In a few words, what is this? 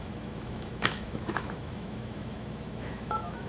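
VCR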